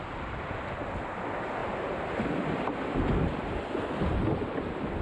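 River rapids rushing and splashing around a kayak running shallow whitewater over rocks, with wind buffeting the microphone in irregular low thumps.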